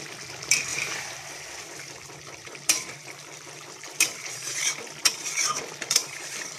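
Flat metal spatula scraping and clinking against an aluminium kadai while turning koi fish in a simmering spiced gravy. There are about eight sharp clinks at irregular intervals over a steady hiss, bunched closer together in the second half.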